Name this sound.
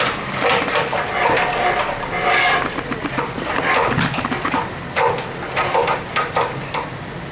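cat scratching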